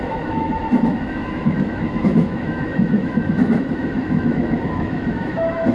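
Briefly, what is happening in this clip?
Tobu 850 series electric train running on the line, heard from inside the front car: a steady rumble and drone.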